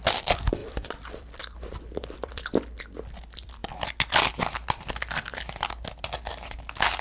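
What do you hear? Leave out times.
Close-miked crunching of a crisp sheet of edible colored paper being bitten and chewed: a string of sharp, irregular crunches that come in clusters.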